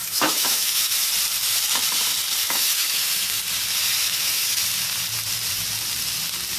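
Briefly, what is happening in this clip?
Marinated whole fish laid into a hot, oiled cast grill pan.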